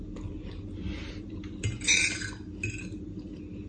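Metal fork and knife clinking and scraping against a ceramic plate, with the loudest scrape about two seconds in.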